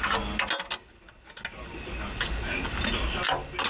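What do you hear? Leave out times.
Steel lug wrench clicking and clinking on the wheel's lug nuts as they are turned and snugged down by hand, a few sharp metallic clicks at irregular intervals.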